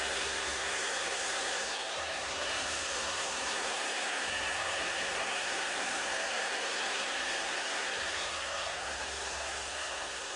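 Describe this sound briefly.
Hair dryer on its low setting, running steadily as it blows across wet poured acrylic paint to push it around and bring up cells. The rush of air shifts slightly as the dryer is moved over the canvas.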